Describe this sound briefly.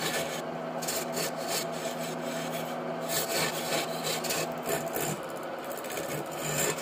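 Wood lathe running while a hand-held turning chisel cuts into a spinning wooden baluster blank: a continuous scraping hiss of the tool shaving wood over the steady hum of the lathe.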